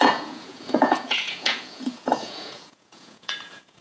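A glass liqueur bottle being uncapped and handled on a stone countertop: a quick run of light clinks and knocks over the first two and a half seconds, then a single faint click near the end.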